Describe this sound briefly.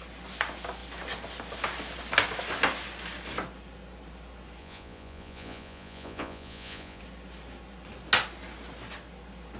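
A large manila paper envelope being handled and shaken out: crinkling and crackling paper with light knocks of small items on the table.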